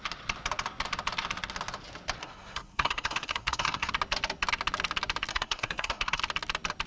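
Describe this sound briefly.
Fast typing on a computer terminal keyboard.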